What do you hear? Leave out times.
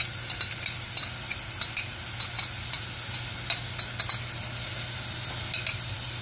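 Chopped red onions sizzling in hot olive oil in a frying pan.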